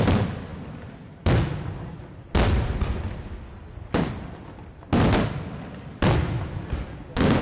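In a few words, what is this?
fireworks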